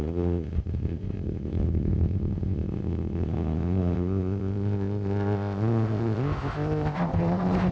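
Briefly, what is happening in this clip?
Sport motorcycle fitted with an Austin Racing aftermarket exhaust, heard from the rider's seat while riding, its revs rising and falling through the gears.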